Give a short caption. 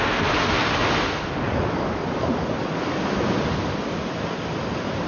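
Ocean surf on a beach: waves washing in as a steady rush that swells and falls back several times.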